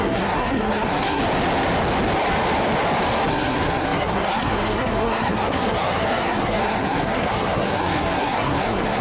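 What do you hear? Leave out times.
A band playing live at full volume: drums, cymbals and electric guitar, recorded close on an overloaded microphone so that everything merges into a dense, distorted, steady wash.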